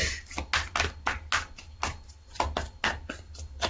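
Deck of tarot cards being shuffled by hand, heard faintly as a soft swish and then a run of short, irregular card taps and slides, about three or four a second.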